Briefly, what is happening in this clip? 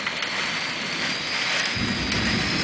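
Heavy thunderstorm rain pouring, a steady hiss of downpour heard from behind window glass.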